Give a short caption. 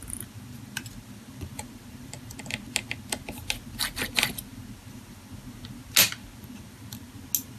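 Scattered small clicks, taps and rattles of hand work on a smartphone's opened insides: a precision screwdriver, tiny screws and the internal parts being handled, with a few louder sharp clicks.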